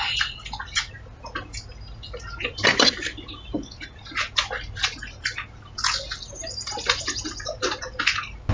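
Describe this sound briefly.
Wet chewing and squelching as kadhi pakoda and rice are eaten by hand: a string of small clicks, smacks and squishes.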